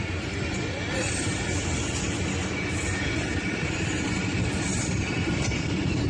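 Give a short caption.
Passenger train coaches rolling past on the track: a steady rumble of wheels on rail, with brief high wheel squeals now and then.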